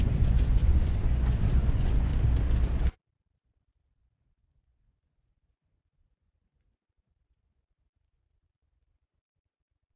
Four Thunder Claps from a line of storms that passed through Owensboro in Western KY Dec 10 2021. Sorry but I did not edit the clipping - which is not really that bad.